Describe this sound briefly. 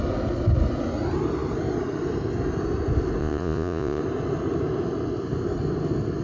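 Handheld butane cartridge torch burning with a steady hiss, its flame on two spark plugs to burn the carbon off them.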